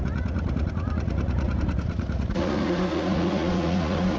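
Antique John Deere tractor engine running with a rapid, even pulsing beat, cut off about halfway through by a pickup truck's engine held at high, steady revs as it pulls a weight sled. A very short dropout near the end.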